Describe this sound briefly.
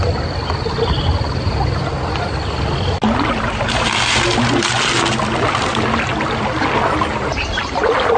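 Shallow river water sloshing and splashing, first as a crocodile swims through it.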